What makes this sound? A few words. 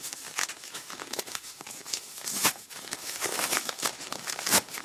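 plastic packaging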